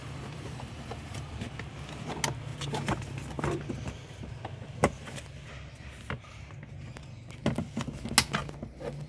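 Scattered plastic clicks and knocks as parts are handled and fitted under a car's dashboard near the brake pedal switch, a few sharp ones standing out, over a steady low hum.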